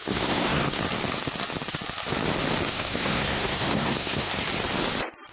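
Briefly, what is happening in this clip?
Brinjal pieces and green chillies sizzling loudly in hot oil in a pot, just added for sautéing.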